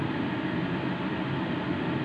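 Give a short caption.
Steady, unchanging kitchen drone with faint humming tones in it, the background of a stove while cooking oil heats in an empty pan.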